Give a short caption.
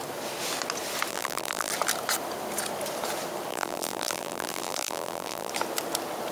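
Foil-laminate MRE pouch crinkling and a plastic spoon clicking against it as the chicken fajita filling is stirred.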